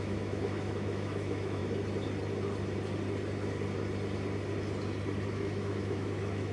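Steady low electrical hum with an even hiss from running aquarium equipment.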